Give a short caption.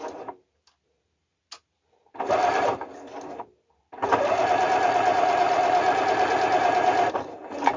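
Janome 3160QDC computerized sewing machine stitching through cotton fabric in several short runs.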